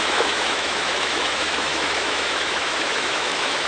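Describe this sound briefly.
Small stream running steadily over a shallow riffle.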